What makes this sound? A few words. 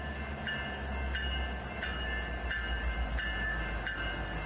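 train horn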